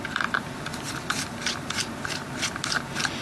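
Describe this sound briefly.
A small T5 Torx screwdriver undoes the tiny screws in a Nokia Lumia 610's plastic frame while the phone is turned in the hand. The sound is light, irregular clicks in short clusters, with pauses between them.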